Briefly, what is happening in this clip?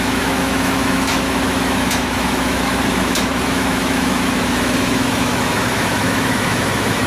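Air-A-Plane AC 2030DE aircraft ground air-conditioning unit running steadily just after a successful start, its engine and blowers giving a constant deep hum.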